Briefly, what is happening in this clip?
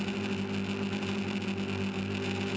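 Quadcopter drone's electric motors and propellers running with a steady, loud hum, heard close up from the camera mounted on the drone.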